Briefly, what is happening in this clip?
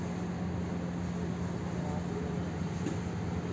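Kulchas frying with onions and tomatoes on a large tawa griddle: a steady sizzle over a constant low hum.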